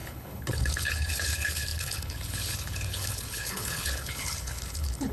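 A wire spider skimmer scooping and scraping through deep-fried pieces in a stainless mesh strainer. It makes a rustling, clicking scrape that grows louder about half a second in, over the steady sizzle of hot oil in the wok.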